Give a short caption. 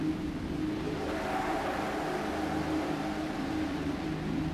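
Instrumental djent metal.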